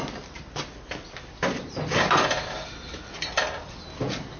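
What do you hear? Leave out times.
A few knocks and clatter.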